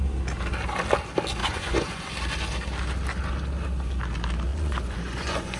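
Land Rover LR4 crawling over rough trail: a steady low engine drone with irregular knocks, clicks and crunches over it.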